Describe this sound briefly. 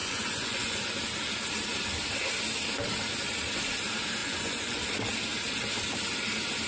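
Tap water running steadily into a stainless steel sink as water spinach is rinsed by hand in a plastic colander, with a few light knocks along the way.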